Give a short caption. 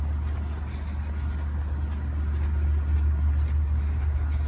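Low steady rumble, slowly growing louder, of a Long Island Rail Road diesel train still some way off, approaching the station.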